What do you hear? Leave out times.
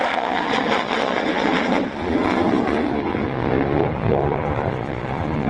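Twin General Electric F404 turbofan engines of an F/A-18C Hornet fighter jet at high power through display manoeuvres.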